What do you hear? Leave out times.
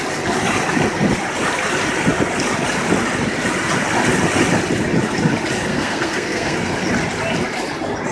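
Motorboat engines running with water rushing and slapping against the hull.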